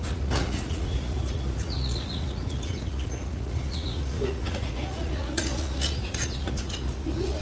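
Close-up eating sounds: chewing, lip smacks and scattered sharp clicks as food is eaten by hand, over a steady low hum.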